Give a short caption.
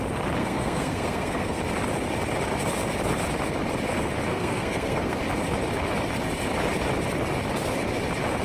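Passenger express train running at speed, heard from its own coach: a steady rumble of wheels on the rails, with wind rushing over the microphone.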